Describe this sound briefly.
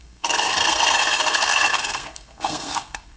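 White filling squirting and sputtering out of the cut tip of a squeezed rubber balloon.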